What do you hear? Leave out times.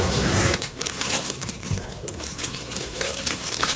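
Clear plastic bag crinkling and rustling irregularly as a drone remote controller wrapped in it is handled and packed into a styrofoam box.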